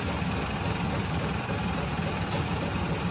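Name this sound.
bread oven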